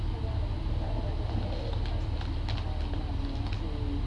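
Potato chips being chewed, with a few crisp crunches about two and a half seconds in and near the end, over a loud, steady low rumble.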